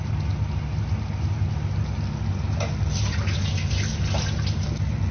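Pan of dry chicken curry cooking on a gas stove: a steady low hum, with a short run of light crackles and clicks about two and a half seconds in.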